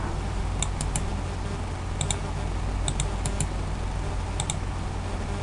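Computer mouse and keyboard clicking: about a dozen short, sharp clicks, many in quick pairs, over a steady low electrical hum, with a brief rustle near the end.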